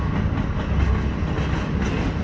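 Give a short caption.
Freight train passing, hauled by two SNCF BB 427100 (BB 27000-family) electric locomotives in multiple.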